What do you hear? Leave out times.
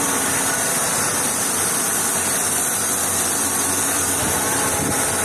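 Steady hum of a running machine tool driven by an electric motor, with a few brief knocks scattered through it.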